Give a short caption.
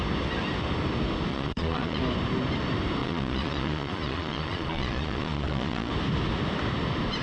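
Steady wash of surf and wind on the open water below a fishing pier, with a few faint short calls or distant voices scattered through it.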